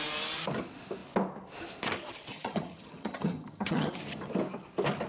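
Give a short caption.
An angle grinder cuts into sheet steel with a steady, loud whine and grinding noise.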